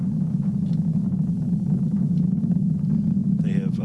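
Falcon Heavy rocket's 27 Merlin engines in ascent shortly after going supersonic, heard as a steady low rumble without a break.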